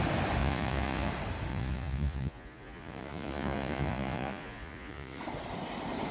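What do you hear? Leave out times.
Small surf breaking and washing up a sandy beach.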